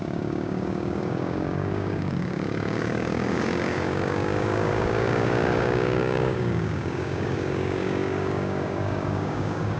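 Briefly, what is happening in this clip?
A Honda Astrea Grand's small four-stroke single-cylinder engine pulls away from a standstill, its revs rising.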